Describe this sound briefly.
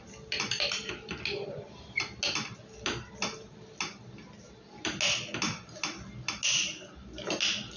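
Metal spoon clinking and scraping against the inside of a glass jar while stirring thick cooked condensed milk, in irregular clicks and knocks throughout.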